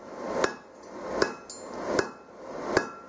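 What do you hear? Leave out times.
A hand hammer strikes red-hot steel on an anvil in a steady rhythm.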